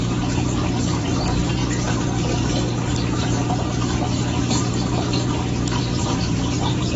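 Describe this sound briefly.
Aquarium filter running: water splashing steadily into the tank over a low, steady motor hum.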